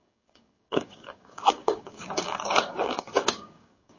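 Crinkling crackle of a thin white rubber glove being pulled on and worked over the fingers. A few scattered crackles come first, then a dense run of crackling lasting about two and a half seconds, then two last crackles near the end.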